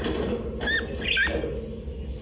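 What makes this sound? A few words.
budgie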